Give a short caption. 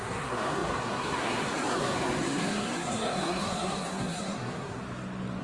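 Scania semi-truck diesel engines running under load as the trucks pass.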